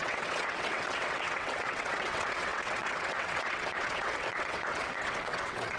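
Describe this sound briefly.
Audience applauding.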